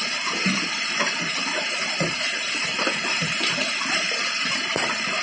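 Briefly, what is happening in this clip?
Rain falling on foliage, a steady hiss that slowly eases over the span, with a few separate drips tapping on leaves.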